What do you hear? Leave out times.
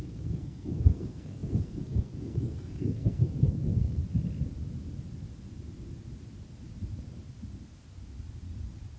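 Rolling thunder.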